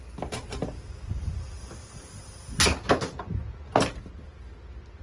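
Sharp clicks and knocks from a paint spray gun being handled: a few light clicks, then three loud knocks between about three and four seconds in.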